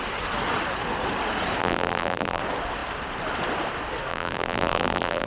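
Beach ambience: a steady wash of waves and surf, with faint, distant voices of people on the beach.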